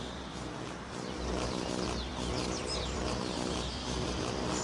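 Birds chirping: many short, high calls that each drop quickly in pitch, over a low steady hum.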